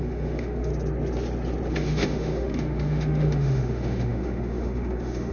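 Steady low hum inside a parked car's cabin, with faint small clicks and rustles of people chewing and handling fast food.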